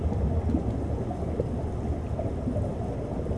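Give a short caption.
Underwater ambient sea noise: a steady low rumble with a crackly texture.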